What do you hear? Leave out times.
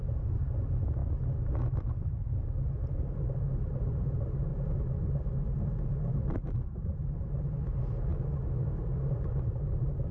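Steady rush of wind and road rumble on a camera strapped to a road bicycle being ridden, with a handful of sharp knocks from bumps in the road.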